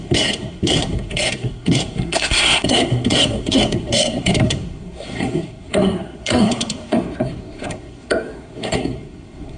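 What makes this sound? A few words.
ratchet wrench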